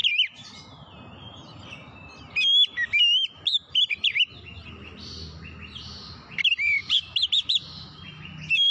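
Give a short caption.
Oriental magpie-robin singing.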